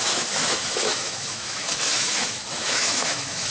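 Footsteps crunching and scuffing through dry fallen leaves over rock, with irregular sharp crackles about once or twice a second over a steady rustle.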